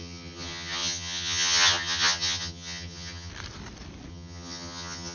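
Rustling and crinkling of large squash leaves brushing close against the microphone, loudest around two seconds in, then fading to faint scattered crackles.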